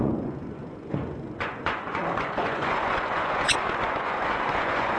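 A few heavy thuds from the performers' stamps and strikes on the carpeted floor, then an audience breaking into applause about two seconds in, which carries on steadily. A brief high-pitched squeak cuts through the clapping near the middle.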